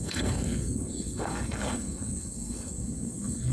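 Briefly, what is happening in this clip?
A hooked fish splashing at the water's surface as it is played in.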